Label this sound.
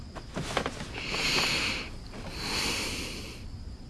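breathing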